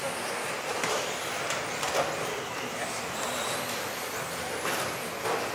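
Small radio-controlled racing cars running laps on a hall floor: faint high motor whines that rise and fall in pitch over a steady hiss, with a few short knocks. Voices in the hall murmur underneath.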